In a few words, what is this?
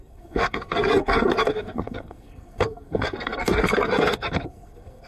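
brush rustling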